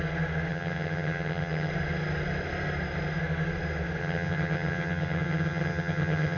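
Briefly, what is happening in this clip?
Quadcopter drone's electric motors and propellers running in flight, a steady buzzing hum with a few small shifts in pitch, recorded by the camera mounted on the drone.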